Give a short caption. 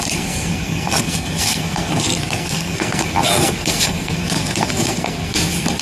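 Irregular clicks and scrapes of a plastic card being worked into the gap between a door and its frame against a knob lock's spring latch, trying to slide the latch back.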